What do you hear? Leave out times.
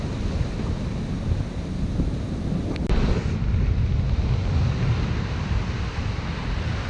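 Heavy storm surf breaking and washing up over a sandy beach, with strong wind buffeting the microphone. The noise swells and eases as the sets of waves come in.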